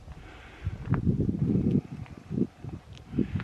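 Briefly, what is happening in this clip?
Footsteps of a person walking while carrying a handheld camera, heard as irregular low thuds and handling noise.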